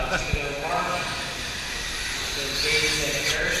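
Indistinct talk from people in the background, with a light high hiss throughout; a man starts to speak right at the end.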